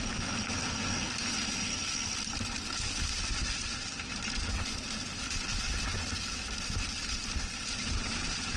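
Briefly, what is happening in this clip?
Mountain bike riding over dry, leaf-covered dirt singletrack: a steady rush of tyres crunching through the leaves and the bike rattling, with occasional low thumps over bumps.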